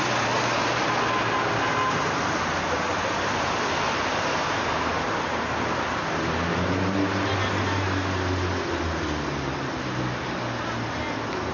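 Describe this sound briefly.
Street-works ambience: a vehicle engine running steadily.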